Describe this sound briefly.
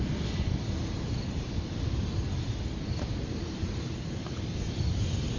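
Steady outdoor background noise: an even hiss with a low, uneven rumble and a few faint clicks.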